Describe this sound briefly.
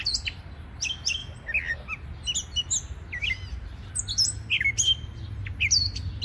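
Songbirds chirping: many short, high, quick chirps and calls, several in quick succession, over a steady low rumble.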